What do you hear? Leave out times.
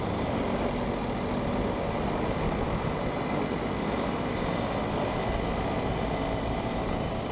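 Junior Rotax 125 cc two-stroke kart engines running at racing speed in a close pack, the onboard kart's engine closest. The engine pitch rises and falls repeatedly as the karts slow for corners and accelerate out.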